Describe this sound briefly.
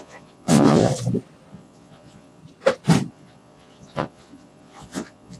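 Rummaging and handling noises.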